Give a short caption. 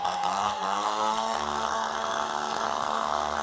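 A two-stroke chainsaw revved into the stage microphone as a solo instrument, the engine firing rapidly and wavering in pitch.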